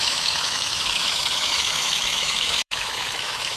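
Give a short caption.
Whole watermelon sizzling in a kadai of hot oil: a steady, high hiss as the water in the fruit boils off in the oil.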